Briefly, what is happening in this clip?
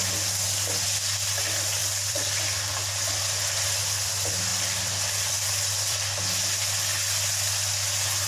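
Marinated chicken pieces frying in hot oil in a wok: a steady sizzle, with a spatula stirring and scraping the pan now and then.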